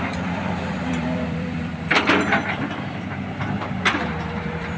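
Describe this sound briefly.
XCMG XE215C crawler excavator's diesel engine running steadily under a constant whine, while the bucket works a gravel pile.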